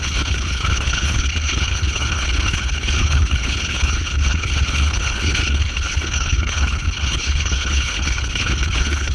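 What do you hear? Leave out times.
Cruiser motorcycle at highway speed heard from the rider's camera: loud, steady wind buffeting on the microphone over engine and road noise.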